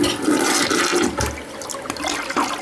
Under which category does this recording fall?
Sound effects > Objects / House appliances